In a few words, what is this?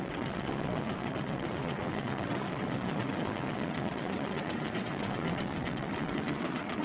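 miniature train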